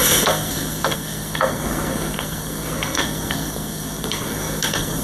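A handful of faint, irregular clicks and taps from cats' paws and claws on a hardwood floor as two cats scuffle.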